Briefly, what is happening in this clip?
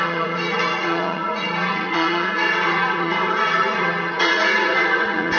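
Full peal of the four church bells of St. Augustinus, tuned e', g', a' and c'', swinging and striking continuously in an overlapping pattern.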